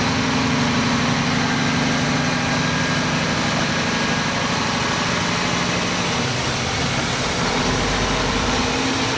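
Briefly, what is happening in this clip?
2006 Mack CH613 truck tractor's diesel engine running steadily.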